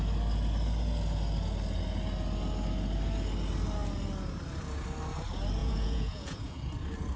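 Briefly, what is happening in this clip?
Heavy diesel earth-moving machinery running with a deep low rumble.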